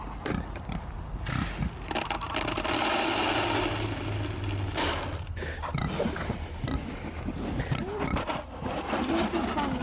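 Grain pouring into a rubber feed pan as a loud rushing noise lasting about three seconds, then pigs grunting and chomping at the feed, with scattered short clicks and brief squeals.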